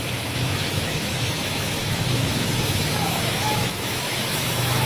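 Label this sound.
frying food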